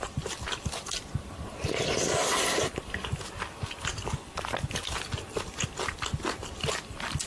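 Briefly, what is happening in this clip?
Close-miked eating sounds of ramen noodle soup with rice cakes and dumplings: quick wet chewing and mouth clicks throughout.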